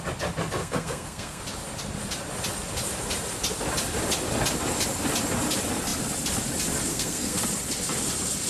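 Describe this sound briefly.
GWR 0-6-0 pannier tank steam locomotive 5786 working a passenger train past.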